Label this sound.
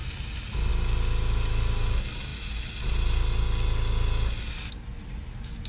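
airbrush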